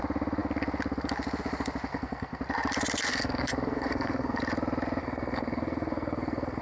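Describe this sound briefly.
Enduro motorcycle engine running steadily on a dirt forest trail.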